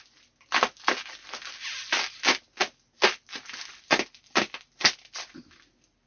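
Packaging being pulled and torn off a bundle of golf clubs: a dozen or so short, sharp rustles and snaps at irregular intervals.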